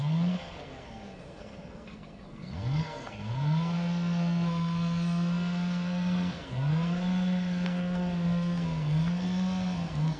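A small engine revved several times: a short rev at the start, then two longer runs, each climbing quickly to a steady high pitch and holding it for about three seconds. There is a brief dip in pitch near the end before it winds down.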